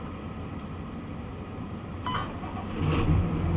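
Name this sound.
tractor engine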